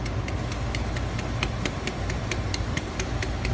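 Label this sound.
frying pan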